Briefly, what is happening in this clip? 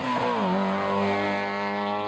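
Historic rally car's engine accelerating hard out of a corner.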